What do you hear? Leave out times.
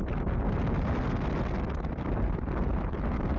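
Steady rushing road and wind noise of a car driving uphill, with wind buffeting the microphone.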